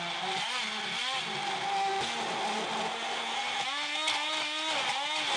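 Handheld immersion (stick) blender running in a tall plastic beaker, pureeing avocado with milk into juice. The motor whines steadily, its pitch dipping and rising back several times in the second half.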